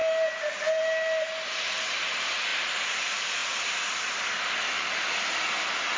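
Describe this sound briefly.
Steam locomotive 35028 Clan Line, a rebuilt Merchant Navy class Pacific, standing with steam hissing loudly and steadily as it blows off.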